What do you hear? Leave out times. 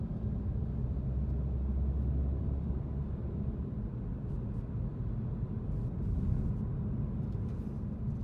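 Car interior: quiet while the car is stopped.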